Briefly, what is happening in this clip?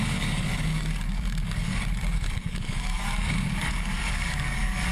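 Demolition derby car's engine running loud and rough, heard from inside the gutted cabin, with a few sharp knocks and clunks scattered through it.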